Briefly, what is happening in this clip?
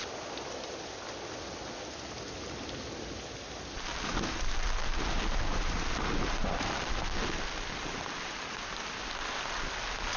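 Rain pattering down in a steady hiss, with single drops ticking now and then.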